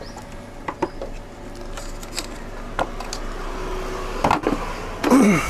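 Hard plastic parts of a tabletop wet grinder knocking and clicking as the wheel is worked down onto its shaft in the base. Near the end comes a louder scrape with a creak falling in pitch as it is pressed home.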